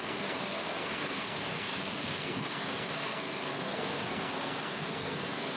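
High-pressure water spraying steadily from a self-service car wash wand, an even hiss.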